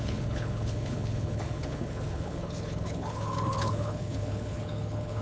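A backyard chicken calling, one drawn-out call of under a second about three seconds in, over a steady low hum; a sharp clack near the end.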